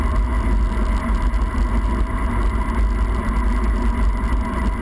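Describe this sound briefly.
Loud, steady wind rush buffeting the microphone of a handlebar-mounted camera on a fast bicycle descent.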